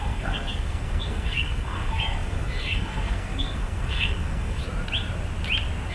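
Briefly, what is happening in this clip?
Small birds chirping over and over in short notes, over a steady low rumble.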